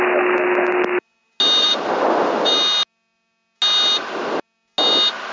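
Cockpit audio of a Beechcraft Bonanza heard through the aviation intercom. A radio hiss with a steady hum cuts off about a second in. Then come four short bursts of cockpit noise, each carrying a high buzzing warning tone, with the intercom cutting to dead silence between them.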